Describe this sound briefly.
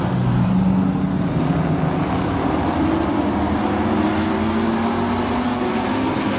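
A field of late model stock cars racing on a short oval, their V8 engines running hard together, the pitch of the pack rising and falling as the cars go through the turns and past.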